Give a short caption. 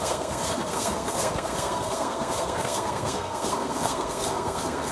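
Train hauled by New Zealand Railways Ja class steam locomotive No. 1250 running along the line, heard from aboard. Steady wheel-on-rail clatter with an even, quick rhythm of beats over the running noise.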